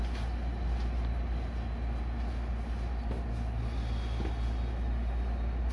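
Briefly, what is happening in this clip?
Steady low hum and rumble heard from inside the cab of a Tokyo Metro 16000 series electric train alongside a station platform.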